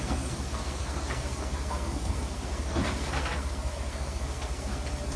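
A 2 ft gauge narrow-gauge steam locomotive moving off slowly with its train, steam hissing from the cylinder drain cocks in short bursts, one at the start and another about two and a half seconds in, over a steady low rumble.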